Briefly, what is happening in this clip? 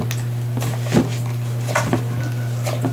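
Hands kneading a large lump of slime in a stainless steel bowl.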